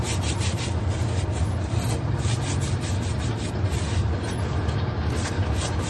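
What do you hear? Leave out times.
A paintbrush wet with rust neutralizer scrubbing back and forth over a rusty steel plate.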